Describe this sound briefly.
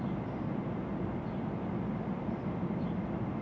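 NJ Transit push-pull train of Multilevel coaches with an ALP-46A electric locomotive, heard as a steady, even drone with a thin high whine and no wheel clatter.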